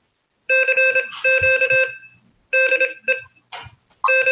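Morserino Morse code trainer's sidetone as Morse is keyed on its paddles at about 25 words per minute in CW keyer mode: rapid dits and dahs in one steady beep pitch, sent in several short groups with brief gaps between.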